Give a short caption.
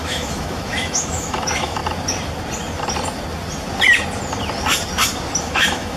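Plain parakeets giving short, shrill, high-pitched calls at irregular intervals.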